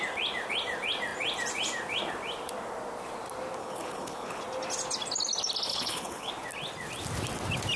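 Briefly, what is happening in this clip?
Songbirds singing.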